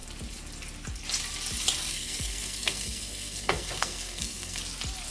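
Bacon strips sizzling in a hot ridged grill pan as they are turned with metal tongs. The sizzle grows louder about a second in, and the tongs click against the pan about five times.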